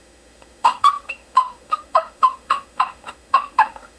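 Turkey diaphragm mouth call blown in a run of about a dozen short calls, roughly four a second, starting about a second in. By the caller's own account he still needs more practice with it.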